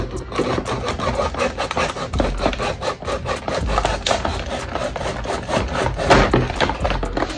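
Kitchen knife sawing and scraping at a clear plastic clamshell package in quick rasping strokes, with one louder crack about six seconds in.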